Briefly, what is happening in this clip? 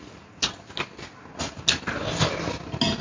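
Close-up eating sounds: a metal fork clinking and scraping on a plate again and again at an irregular pace, with chewing and mouth sounds between.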